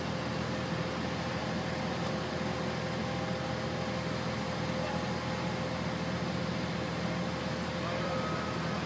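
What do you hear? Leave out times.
Steady rushing drone of airport ramp machinery with faint whining tones.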